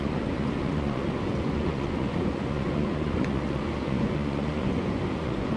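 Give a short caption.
Shallow mountain stream running fast over rocks and pebbles, heard close to the water surface: a steady, unbroken rushing and babbling of water.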